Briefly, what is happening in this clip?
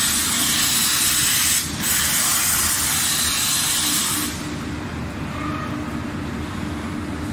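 Toy stuffing machine running: a steady machine hum.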